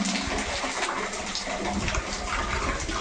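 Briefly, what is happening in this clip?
Steady stream of water pouring out of an electric water heater's outlet pipe and braided hose and splashing onto a tiled floor as the tank is drained and flushed out.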